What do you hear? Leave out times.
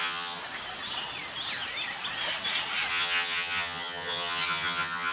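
Outdoor nature ambience: birds chirping and trilling over a steady high-pitched insect drone.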